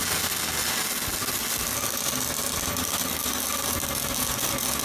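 Electric arc welding on a steel vise: the arc's continuous crackling sizzle, growing more ragged and spattery from about two seconds in.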